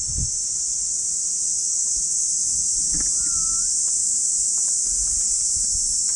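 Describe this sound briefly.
Summer insects droning steadily at a high pitch.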